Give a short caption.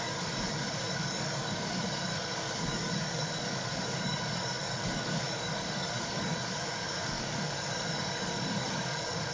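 Recorded womb sound: a loud, steady low whooshing rumble that wavers continuously, with a hiss above it and a thin steady high tone.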